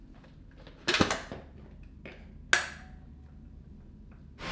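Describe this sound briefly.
A few sharp clicks.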